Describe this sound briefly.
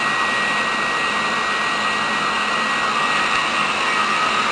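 An electric fan-motor appliance runs with a steady airy rush and a whine.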